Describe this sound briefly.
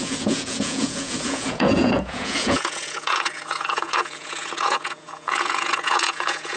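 Cloth rag rubbing Danish oil into a wooden mallet, with irregular scuffs and knocks as the mallet is handled and turned against the wooden workbench.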